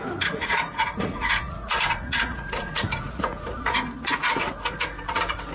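Ratchet wrench clicking in short irregular runs as a mounting bolt is worked on a walking tractor's frame during assembly of a reaper attachment.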